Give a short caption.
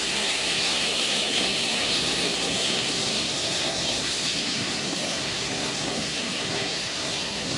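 Airbus A350-1000's Rolls-Royce Trent XWB turbofans at low, taxiing power: a steady jet whine and rush as the airliner rolls and turns on the runway.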